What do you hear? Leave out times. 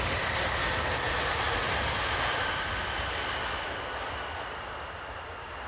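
Jet engine noise from a Boeing 787-9's GEnx-1B turbofans as the airliner rolls out after touchdown: a broad, steady rush with a faint held whine.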